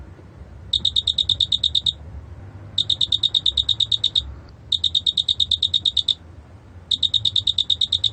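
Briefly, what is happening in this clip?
큰알락귀뚜라미 cricket calling, recorded at 28 °C.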